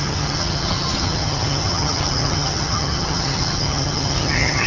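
Steady high-pitched drone of forest insects, with low rustling and handling noise underneath.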